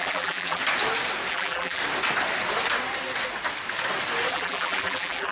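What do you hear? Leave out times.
Heavy rain mixed with hail pelting the ground: a dense, steady patter of countless small impacts.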